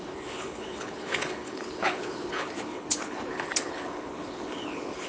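A chisel-edged wooden stick scraping caked grime and oil off the cast-iron block of a Lister D stationary engine: quiet scratching with a few sharper scrapes and clicks.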